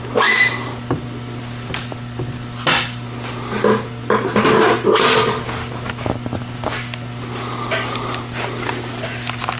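Scattered knocks, clicks and scrapes of a Rotovac 360i rotary carpet-cleaning head being handled and screwed off and on by hand, with a busier stretch about three and a half to four and a half seconds in, over a steady low hum.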